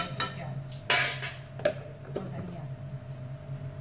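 A metal spoon clinking and scraping against kitchen utensils and containers while spices are added. There are a few sharp clinks, the loudest a scraping rattle about a second in, over a steady low hum.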